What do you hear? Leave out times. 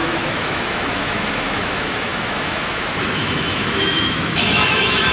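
Road traffic running steadily, with vehicle horns honking several times.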